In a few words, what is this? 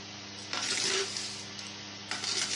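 spoon and bowl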